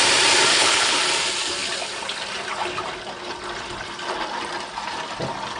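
Water poured from a steel vessel into a hot aluminium pot of spices fried in oil and ghee: a loud hiss of steam as the water hits the hot fat, dying down over the first two seconds into the steady sound of pouring water with a few small crackles.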